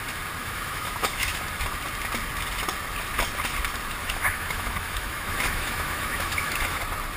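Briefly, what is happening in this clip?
Honda CB500X motorcycle riding over loose gravel: a steady low rumble with the tyres crunching through the shifting stones and frequent sharp clicks of gravel.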